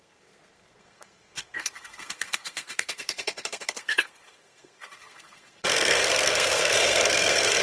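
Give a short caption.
Power tool grinding the steel of a sword blade made from a leaf spring.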